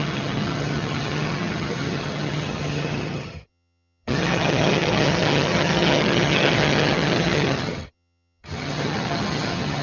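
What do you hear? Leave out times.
Street ambience of road traffic and indistinct background voices, in several short stretches separated by brief silent cuts.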